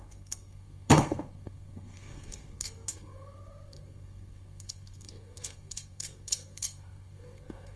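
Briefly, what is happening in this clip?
Lego Technic plastic parts clicking as they are pulled apart by hand and set down on paper: irregular small clicks.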